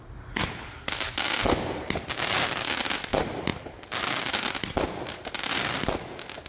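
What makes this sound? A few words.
firework cake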